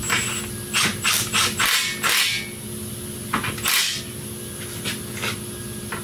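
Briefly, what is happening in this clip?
Metal-on-metal tool work on a car's suspension: clusters of sharp clicks and taps.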